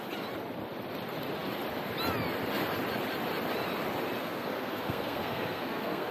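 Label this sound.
ocean surf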